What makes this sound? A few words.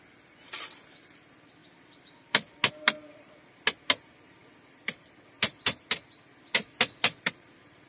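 knocking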